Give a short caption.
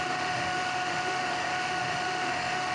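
Metal lathe starting up.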